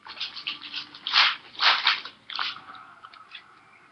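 Trading cards being handled by hand: a run of soft scrapes and rustles as cards slide against each other and the tabletop, the loudest two around the middle.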